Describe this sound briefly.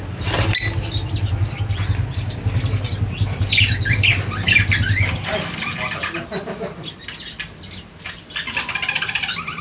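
Pet lovebirds chirping in short bursts.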